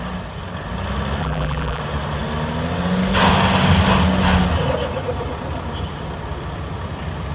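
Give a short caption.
Delivery van engine running and revving in rising pulses.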